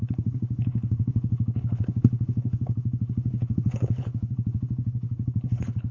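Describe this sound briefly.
Motorcycle engine idling steadily, with occasional light clicks and knocks over it.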